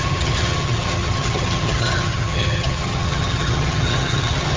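Steady low rumble of a vehicle engine idling, heard from inside the cabin, with a faint steady whine above it.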